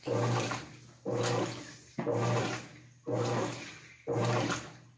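GE belt-drive top-load washing machine agitating: the agitator is driven back and forth with a new stroke about once a second, six in all. Each stroke starts sharply with a low hum and a swish of water, then fades before the next.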